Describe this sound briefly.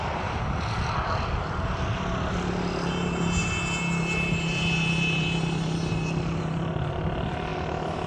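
Aircraft engine drone from a plane flying over.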